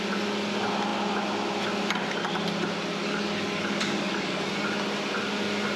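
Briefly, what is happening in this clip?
Milking parlour machinery running.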